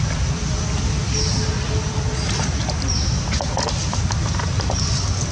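Forest ambience: a short, high falling chirp repeats about every second and a half over a steady low rumble. A sharp click comes about three and a half seconds in, followed by a few smaller clicks.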